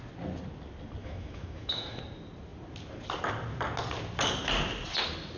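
Table tennis rally: the ball ticks sharply off the bats and the table about three times a second, starting about halfway in and stopping just before the end.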